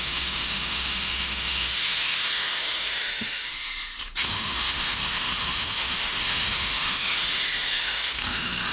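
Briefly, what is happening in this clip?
Electric rotary hammer chiselling away an old, crumbling concrete foundation, running in long bursts and stopping briefly a few times before starting again.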